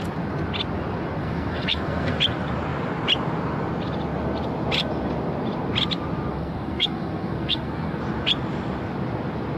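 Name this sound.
bulbul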